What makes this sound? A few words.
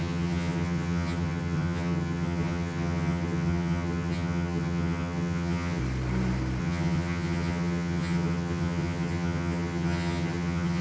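thresher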